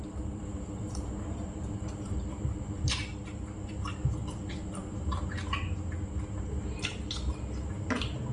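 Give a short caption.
A person eating with chopsticks: chewing and mouth sounds, with irregular light clicks of the chopsticks on ceramic bowls and plates.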